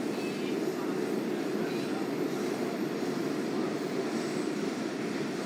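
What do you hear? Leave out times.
Interior running noise of a WMATA Kawasaki 7000-series metro car under way between stations.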